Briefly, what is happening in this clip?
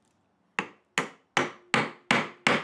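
A hammer striking a wooden draw-bore peg, driving it down through a glued mortise-and-tenon joint. Three stretches of dense, rapid clatter come first.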